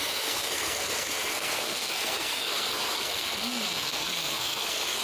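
Stream water rushing and splashing over rocks in a small cascade, a steady even rush.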